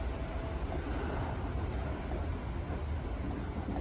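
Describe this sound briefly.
Electric commuter train running along the line, heard from inside the driver's cab: a steady low rumble of wheels and running gear.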